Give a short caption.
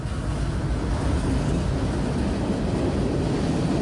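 A coal train passing close below.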